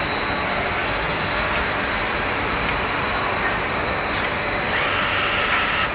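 Air-powered nut runner tightening the U-bolt nuts that clamp a truck leaf spring to its axle: a steady loud hiss with a faint high whine, and two short bursts of sharper air hiss, about four seconds in and again near the end.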